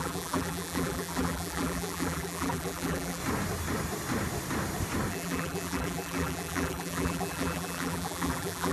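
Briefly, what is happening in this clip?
GUR-IS PS-ROLL 420 plastic bag-making machine running: its sealing and perforating station cycles in a fast, even rhythm of strokes over a steady mechanical noise.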